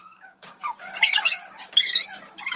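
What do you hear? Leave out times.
High-pitched squealing and giggling from young children, in two spells with a short lull between.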